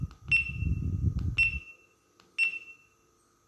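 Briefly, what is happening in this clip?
Action camera beeping at its button presses.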